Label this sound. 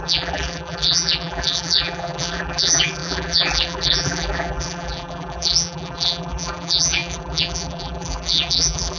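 bird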